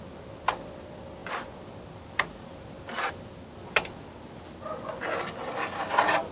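A steel trowel throws cement mortar onto a concrete-block wall. It is faint: sharp taps come about every one and a half seconds, with softer slaps between them. From about four and a half seconds in there is a longer stretch of scraping and rubbing as the mortar is spread.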